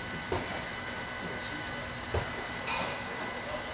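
Hand roller being worked over a freshly glued RV roof membrane: a few light knocks and taps over a steady hiss.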